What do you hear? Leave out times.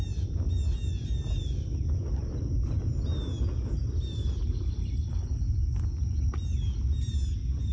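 Birds chirping and a steady high insect drone over a low rumble.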